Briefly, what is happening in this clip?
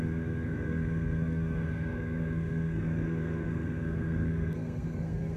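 Airbus A320-200 jet engines running at a steady drone with a low hum.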